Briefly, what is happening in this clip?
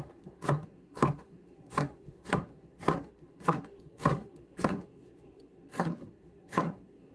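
Kitchen knife slicing banana heart on a plastic cutting board.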